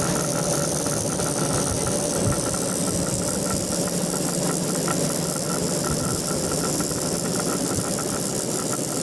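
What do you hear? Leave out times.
Funicular haul rope and track-bed pulleys running just after the cable car has passed.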